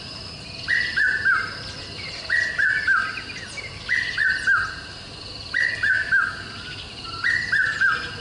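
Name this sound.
bird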